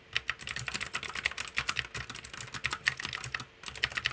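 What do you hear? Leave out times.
Fast typing on a mechanical keyboard with round typewriter-style keycaps.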